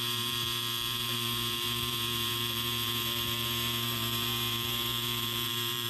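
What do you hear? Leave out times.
Hummingbird Bronc V1 wireless rotary tattoo pen with its Maxon motor running steadily while lining into silicone practice skin, a constant buzzing hum.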